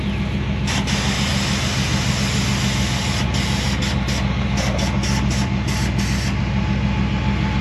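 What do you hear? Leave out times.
Chevy short-bed pickup's engine running steadily at idle, a low even hum, with clusters of short sharp clicks over it.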